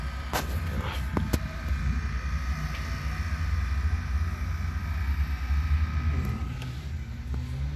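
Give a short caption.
Car engines running with a heavy low rumble.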